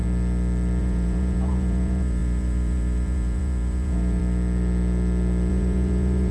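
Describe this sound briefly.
Steady electrical mains hum: a low drone with a stack of overtones.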